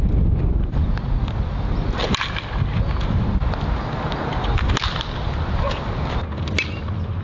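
A baseball bat cracking against balls in batting practice: three sharp hits about two seconds apart, over a steady low rumble of wind on the microphone.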